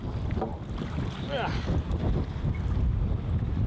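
Wind buffeting the microphone, a steady low rumble, with a couple of short clicks near the start and a brief voice about one and a half seconds in.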